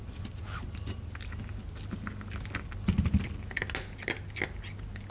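A cat eating dry kibble: irregular crisp crunches and clicks as it bites and chews, loudest in a cluster about two and a half seconds in and a few sharp crunches just after.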